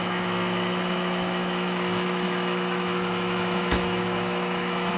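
Nuova Simonelli Oscar II espresso machine's vibratory pump buzzing steadily while pulling an espresso shot, with one brief knock about three and a half seconds in.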